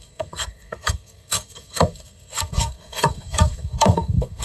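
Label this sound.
woodworking hand tool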